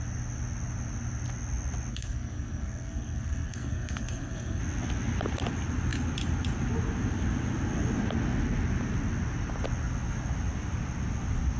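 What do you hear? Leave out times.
A steady, high chorus of crickets.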